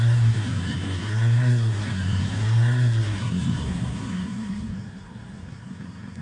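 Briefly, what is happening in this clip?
2014 Mitsubishi Triton's 2.5-litre four-cylinder turbo diesel revving in Park.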